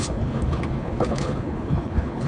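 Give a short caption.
Stiff-bristled scrub brush scrubbing a wet wooden board in two bouts of rapid back-and-forth strokes, working brightener into the freshly stripped wood. A couple of dull knocks come in between.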